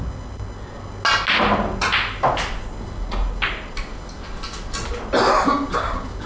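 Several coughs, with snooker balls clicking together and rolling on the table.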